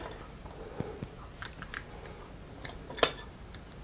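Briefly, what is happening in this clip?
Small metal screws being driven by hand with a screwdriver into the base plate of a CPU cooler pump block: faint scattered clicks and short scrapes of screw and tool.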